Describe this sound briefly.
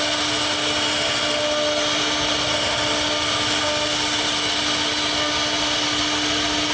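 CNC wood router running steadily, its spindle giving a constant, steady-pitched whine over the noise of the cut.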